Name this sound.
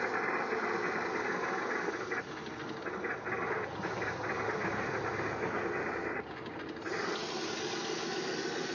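tracked robot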